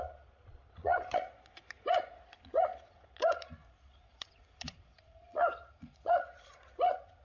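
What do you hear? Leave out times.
A dog barking repeatedly.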